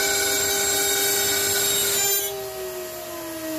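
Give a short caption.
A wood CNC router's spindle runs with a steady whine while a vacuum hose sucks chips from the cut with a loud hiss.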